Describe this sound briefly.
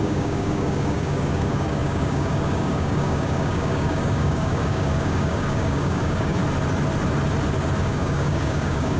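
Twin Pratt & Whitney PT6A turboprop engines of a Beechcraft King Air 90 running while it taxis, heard inside the cockpit as a steady droning hum made of several tones.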